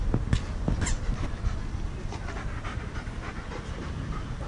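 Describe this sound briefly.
German Shepherd / Belgian Malinois mix puppies panting and scuffling at play.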